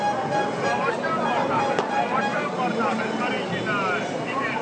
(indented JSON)
{
  "title": "Touba, Senegal - On Illa Touba - Grand Magal",
  "date": "2019-10-17 12:02:00",
  "description": "Sounds of people and vehicles on one of the main roads that runs to the Great Mosque of Touba, during the Grand Magal in October 2019. The Illa Touba was almost completely closed to vehicles to accommodate all of the people that visit the city and walk to the Mosque.",
  "latitude": "14.85",
  "longitude": "-15.88",
  "altitude": "48",
  "timezone": "Africa/Dakar"
}